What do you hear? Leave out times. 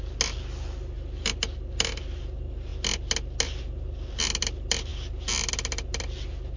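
Latched car seat belt buckle creaking and clicking irregularly, over and over, over a steady low hum in the cabin: the unwanted buckle noise the owner is showing as a fault.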